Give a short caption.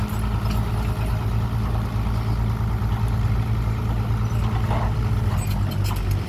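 Diesel dump truck engine running steadily as the tipper bed is raised and a load of rock and soil slides out.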